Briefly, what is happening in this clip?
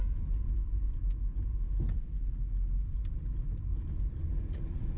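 Steady low rumble of a car driving along a winding road, with short car horn toots.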